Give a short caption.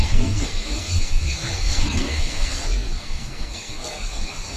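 Water splashing as a hooked fish thrashes at the surface beside the boat, over a rough low rumble of wind on the microphone.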